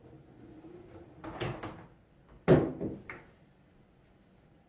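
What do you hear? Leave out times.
Billiard balls clacking together as pool balls are handled at the table.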